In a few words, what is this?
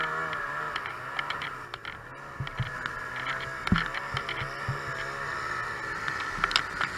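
snowmobile engine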